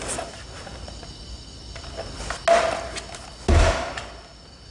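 Two sharp knocks about a second apart, the second with a deeper thud, over faint steady high-pitched whine.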